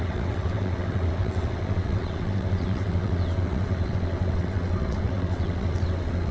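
Steady hum of a Caltrain Stadler KISS electric multiple unit standing at the station platform, several low tones held even, with a few faint high chirps over it.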